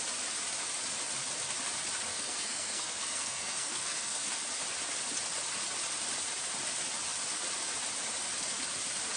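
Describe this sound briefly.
Small waterfall and creek water rushing steadily over boulders into a rocky pool.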